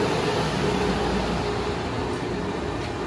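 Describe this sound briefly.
Amtrak Acela trainset rolling past the platform close by, a steady rumble of wheels and running gear that swells slightly, with a faint low hum.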